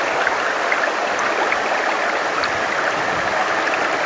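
Shallow mountain creek running over rocks: a steady rush of water, with small gurgles and splashes scattered through it.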